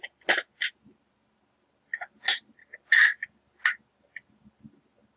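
Irregular sharp clicks and knocks of a plastic sensor housing being handled, fitted and turned on a metal rod, with a cluster of louder taps about two and a half seconds in.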